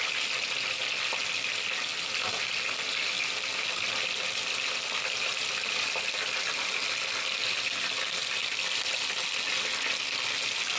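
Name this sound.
frying chicken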